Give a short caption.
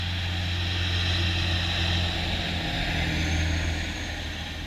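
Small waves breaking and washing up a sandy beach.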